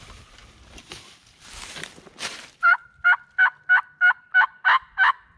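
Footsteps crunching through dry leaves and brush, then, about three seconds in, a series of nine loud, evenly spaced turkey yelps, about three a second, each note breaking from high to low: a hunter yelping on a mouth call.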